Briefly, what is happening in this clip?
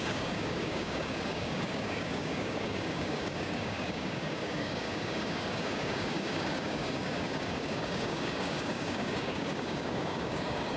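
Freight cars of a long mixed manifest train rolling past close by.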